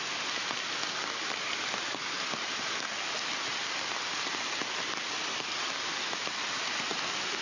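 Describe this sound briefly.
Steady rain falling, an even hiss dotted with scattered sharper drip ticks.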